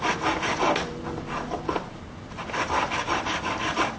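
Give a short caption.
Steel stepped drill bit being honed on an oiled sharpening stone: repeated scraping strokes of the cutting edges across the stone, sharpening them. A few light clicks come first.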